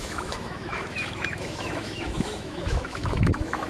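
Footsteps in wet mud and shallow water, with two heavy low thumps about three seconds in.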